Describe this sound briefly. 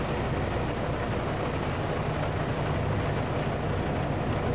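Ready-mix concrete mixer truck's diesel engine running steadily and loud as it discharges concrete down its chute, with a few steady hums riding over the engine noise.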